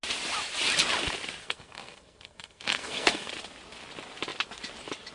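Rustling and crackling handling noise with a run of sharp clicks and knocks, loudest in the first second and again about three seconds in, then settling to a lower crackle.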